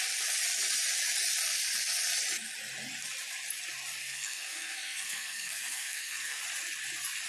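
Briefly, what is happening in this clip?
Tomatoes and powdered spices frying in hot oil in a black kadai.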